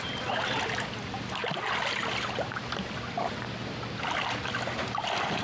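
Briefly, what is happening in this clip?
Rubber boots kicking and splashing in a shallow flowing stream.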